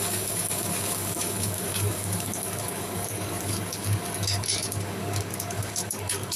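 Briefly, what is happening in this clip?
Oil crackling faintly in a hot nonstick frying pan holding leftover fish pieces.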